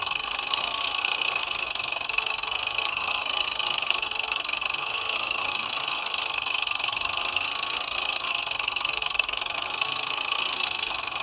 cologne, eupenerstr, cellar, eggclocks
inside my former studio - recording of 2 egg clocks
soundmap nrw: social ambiences/ listen to the people in & outdoor topographic field recordings
Cologne, Germany